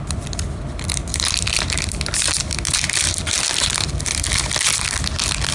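Foil booster-pack wrapper being crinkled and torn open by hand: a few faint crinkles at first, then from about one and a half seconds in, loud, continuous crackling and tearing of the foil.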